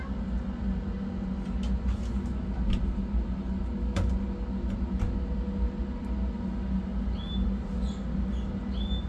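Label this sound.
kitten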